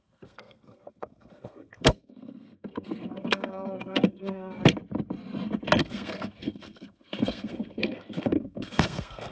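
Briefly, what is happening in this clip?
Close knocks, clunks and rubbing from a phone camera being handled and moved, several sharp knocks loud against the microphone.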